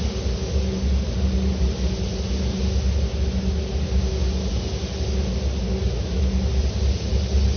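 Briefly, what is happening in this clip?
Steady low rumble and hum of a spray booth's ventilation fans, with the hiss of compressed-air spray guns that swells and eases slightly as the guns spray a glass coating onto a car body.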